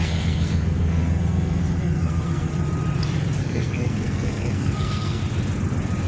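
Ferry's engines droning steadily, heard inside the wheelhouse as a low hum of several pitched tones, with the ship under power and leaving the berth after casting off.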